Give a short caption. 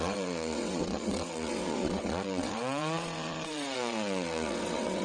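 Stihl 041AV 61cc long-stroke two-stroke chainsaw from the mid-1960s running at a steady, thumping idle, set on the low side.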